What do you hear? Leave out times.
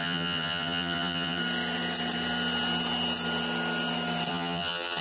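Dirt Devil Model 103 hand vacuum switching on and running steadily over a rug, its fan-first motor and revolving brush roll giving a hum with a high whine over it. Light ticks and rattles sound as glitter and shredded paper are sucked in.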